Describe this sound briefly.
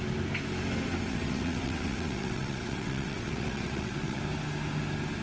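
CAT 320D excavator's six-cylinder diesel engine running steadily while the machine digs and loads earth, with a few short knocks scattered through.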